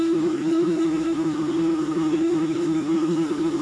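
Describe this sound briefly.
Steady drone of ship's machinery with one strong held tone, unchanged throughout, with a few faint clinks.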